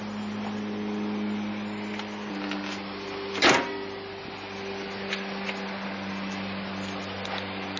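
The hood of a Honda Pilot is closed with a single sharp slam about three and a half seconds in. A steady low hum runs throughout.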